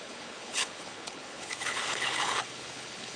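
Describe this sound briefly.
Steel mason's trowel scraping excess mortar along the joints of concrete blocks: two stretches of rasping strokes.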